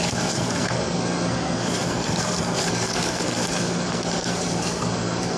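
Steady low machine hum of workshop background noise, with a few light clicks and taps of small parts being handled on a metal workbench.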